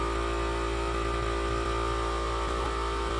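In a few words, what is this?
machinery hum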